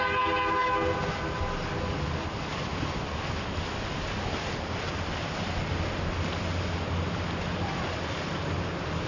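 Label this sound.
horn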